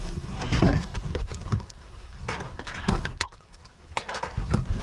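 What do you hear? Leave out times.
Rubbish being rummaged through in a plastic wheelie bin: plastic bags rustling and drink cans and glass bottles knocking and clattering in irregular bursts, as cans and bottles are pulled out and added to a boot-load of empties.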